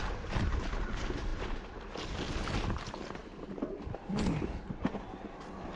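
Mountain bike riding down a narrow, wet forest singletrack: tyres rolling over dirt and wet leaves, with the bike rattling and knocking over bumps throughout. A brief vocal sound comes about four seconds in.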